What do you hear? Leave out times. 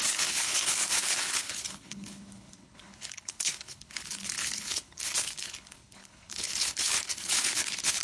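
Clear plastic packaging bag crinkling and rustling in long bursts as a camera battery grip is pulled out of its box and unwrapped, with a couple of sharp clicks from handling.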